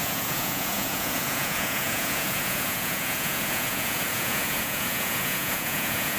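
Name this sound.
waterfall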